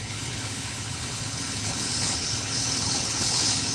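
Ryobi regular (non-hammer) drill with a masonry bit boring into concrete. The grinding gets louder about two seconds in, over a steady low hum.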